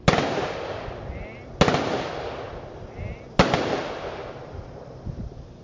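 Three-volley rifle salute of military funeral honors: three sharp cracks, each several rifles fired together, about a second and a half to two seconds apart, each trailing off in a long echo.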